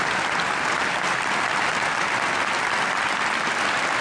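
Large audience applauding steadily: a dense, even clatter of many hands clapping.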